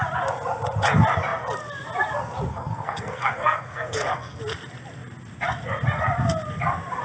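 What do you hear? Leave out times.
Chickens calling in the background.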